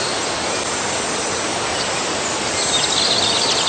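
Steady outdoor background noise, with a faint run of rapid high chirps about three seconds in.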